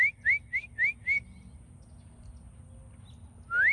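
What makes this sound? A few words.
whistle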